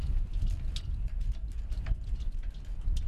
Boulevard des Émigrés, Quiberon, Frankrijk - Sailboats
The sound of the port of Quibéron - sailboats in the wind. (Recorded with ZOOM 4HN)
Quiberon, France, 15 October 2015, ~16:00